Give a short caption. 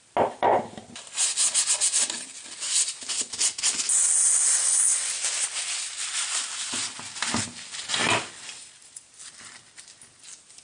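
Cloth rag rubbing and wiping the greasy metal parts of an old hand drill, in irregular strokes. There are a couple of short knocks as parts are picked up and set down.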